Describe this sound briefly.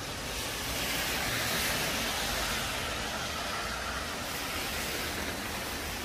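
Traffic on a rain-soaked city street.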